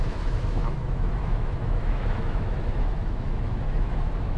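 Inside a moving truck's cab with the window down: steady low engine and road rumble, with wind rushing in through the open window.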